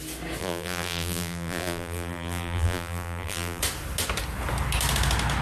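A back door being opened and walked through: a loud rattle about half a second in, then several clicks of the handle and latch, with a quick run of clicks just after five seconds. A low rumble builds near the end.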